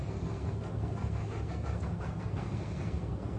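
Chocolate Labrador retriever panting in a quick run of short breaths that eases off shortly before the end.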